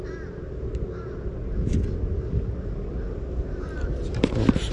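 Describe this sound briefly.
Birds calling.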